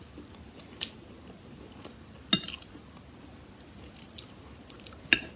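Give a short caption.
Metal fork clinking against a ceramic plate while gathering chow mein noodles: four short sharp clicks.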